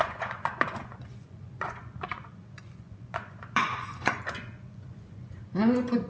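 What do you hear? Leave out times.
A metal fork clinking and scraping against a ceramic bowl as chopped onions are pushed off into an enamel pot, in a few short bursts.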